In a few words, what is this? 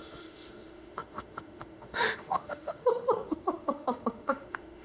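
laughter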